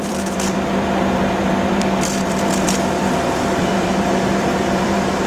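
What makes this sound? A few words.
machinery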